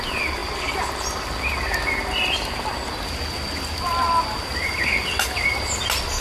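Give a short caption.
Forest ambience: a steady high insect drone with short bird chirps scattered throughout.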